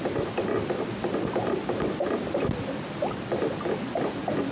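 Barbecue sauce bubbling on the heat in an aluminium pot: a steady run of small pops and blips, with one sharp click a little past halfway.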